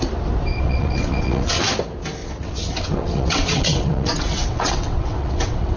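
Scattered clicks and knocks of hands handling wires and a plastic connector on an under-dash air-conditioner blower unit, the loudest a sharp knock about one and a half seconds in, over a steady low hum.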